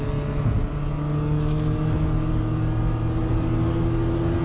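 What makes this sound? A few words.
car engine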